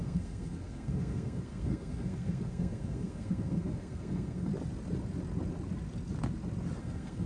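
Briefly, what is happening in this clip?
Wake boat's engine idling, a steady low rumble.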